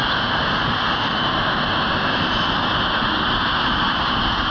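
Boeing 777-300ER's twin GE90-115B turbofan engines running while the airliner rolls along the runway: a steady, loud jet rumble with a faint high, even whine on top.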